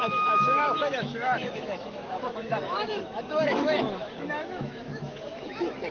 شارع الراشدين, Sudan - dhikr frag @ tomb sheikh Hamad an-Neel
Every friday dikhr at the tomb of sjeikh Hamad an-Neel in the outskirts of Omdourman. This is rec in 1987, before the orthodox took over control.
ولاية الخرطوم, السودان al-Sūdān, 18 May 1987